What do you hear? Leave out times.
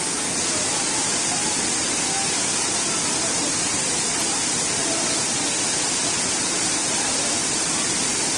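Waterfall cascading over rock at close range: a loud, steady rush of falling water and spray.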